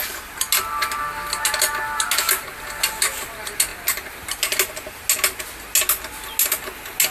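Irregular sharp metallic clicks and taps from an Eicher 10.55 truck differential's crown wheel and pinion being worked by hand, the gear teeth and fittings knocking against each other as the gears are set.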